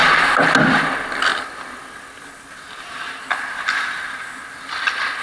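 Ice hockey skates scraping hard on the ice close to the goal, with two sharp clacks of stick and puck a little under half a second in. Fainter stick taps and skating follow in the arena.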